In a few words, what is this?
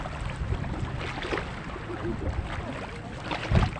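wind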